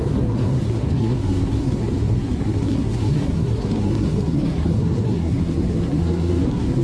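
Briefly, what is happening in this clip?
Steady road noise heard from inside a car driving on a rain-soaked freeway: a low, even rumble of engine and tyres on wet pavement, with a hiss of rain and spray.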